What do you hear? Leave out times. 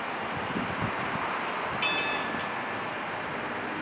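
Tatra trams running past and pulling in along street track: a steady rolling rumble.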